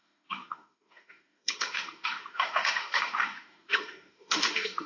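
Typing on a computer keyboard: irregular runs of key clicks, sparse at first, then a dense flurry in the middle and two short runs near the end.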